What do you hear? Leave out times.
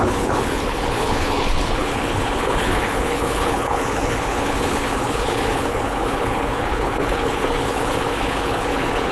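Fish and tofu in rica-rica sauce sizzling steadily in a nonstick frying pan, with a wooden spatula stirring and knocking against the pan now and then.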